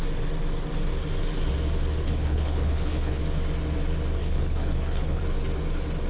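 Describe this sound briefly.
Truck's diesel engine running at low speed, heard from inside the cab as the truck moves slowly through a turn.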